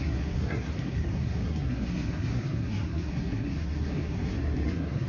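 Indian Railways covered goods wagons rolling past at steady speed: a continuous low rumble of steel wheels on the rails, with an occasional faint click.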